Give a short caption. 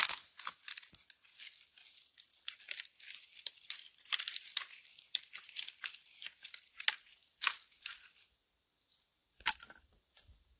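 Dry dead wood cracking and snapping in irregular sharp breaks, with the rustle of brush in between.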